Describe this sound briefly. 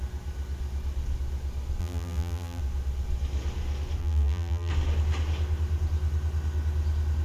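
CSX diesel locomotive hauling a welded-rail train on a curve, its engine a deep, steady rumble that grows louder as it approaches.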